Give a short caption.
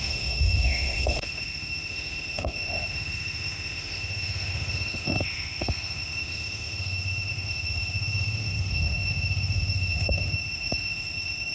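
Steady, high-pitched insect drone in a tropical forest, with a few scattered clicks and knocks.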